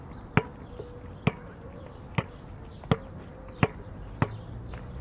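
A basketball being bounced: six sharp bounces, a little under a second apart, coming slightly faster toward the end.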